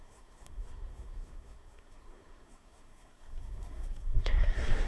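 Pencil scratching across sketchbook paper in short, light strokes. It turns louder, with heavier scratching and rubbing, in the last second or so.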